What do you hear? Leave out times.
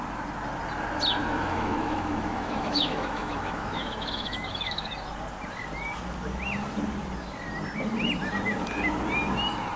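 Small songbirds chirping.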